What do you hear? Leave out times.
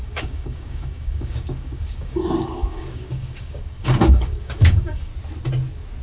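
Knocks and clicks inside a stopped race car's stripped cockpit over a steady low rumble.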